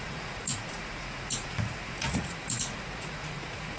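Several faint computer mouse clicks, scattered and some in quick pairs, as text in a PDF is selected.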